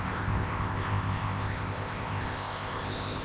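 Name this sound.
road traffic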